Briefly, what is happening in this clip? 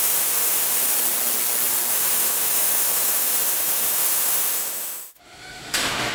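Ultrasonic cleaning tank running: a loud, steady high-pitched hiss from the cavitating cleaning bath.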